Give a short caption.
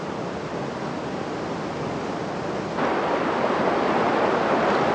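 Steady rushing of a jungle stream and waterfall over rocks.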